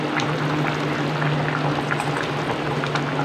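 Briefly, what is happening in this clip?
Chicken kulambu gravy simmering in a kadai on a gas stove, with scattered small bubbling pops and ticks over a steady low hum.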